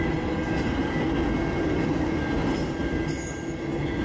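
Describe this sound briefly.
Union Pacific EMD SD70ACe locomotive's horn sounding for the grade crossing: a quieter held note, a short blast.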